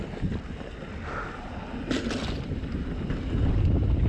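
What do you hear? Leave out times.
Mountain bike riding fast down a dirt singletrack: tyres rolling over dirt and roots, with bike rattle and wind buffeting the camera microphone.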